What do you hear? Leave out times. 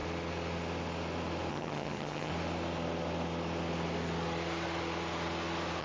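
Single-engine light aircraft's piston engine and propeller heard from inside the cockpit, running steadily and loud, its pitch shifting slightly a few times.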